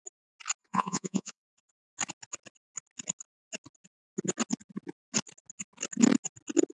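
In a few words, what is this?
clicks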